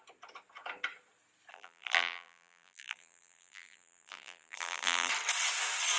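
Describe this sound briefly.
Scattered metallic clicks and taps from hand tools at the top of a 2017 Toyota Tacoma's front strut.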